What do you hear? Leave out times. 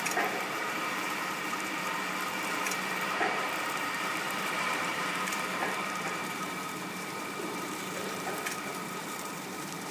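Intelidura HFP 480 three-servo horizontal flow packing machine running: a steady machine whine and hum.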